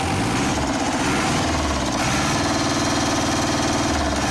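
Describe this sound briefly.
New Holland Dabung 85 tractor's diesel engine running, heard at the exhaust stack, with a note the owner likens to a Peter engine; he blames it on tappets that keep working loose and need readjusting after every spell of load.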